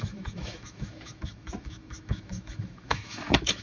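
Red pencil scratching on squared paper, drawing small crosses in quick short strokes. A few louder knocks and rubs come near the end.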